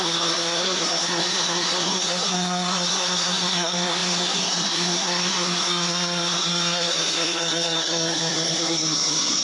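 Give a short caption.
DJI Phantom 4 quadcopter's four propellers buzzing in a steady, wavering hum that grows louder as the drone comes down close.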